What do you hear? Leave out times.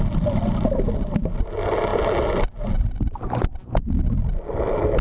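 Underwater noise picked up by a camera in its housing: a steady low rumble and rush of water with a wavering drone, typical of boat machinery heard through the water.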